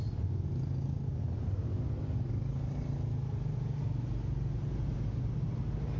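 Street traffic: motorcycle and car engines running close by, with a steady low rumble.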